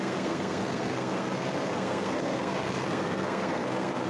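Steady drone of piston-engined tow planes in flight, a low engine hum of constant pitch under the hiss of an old film soundtrack.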